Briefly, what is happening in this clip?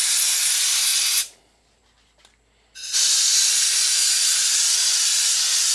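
Compressed air jet hissing steadily as it blows rinse oil and dirt off a circuit board.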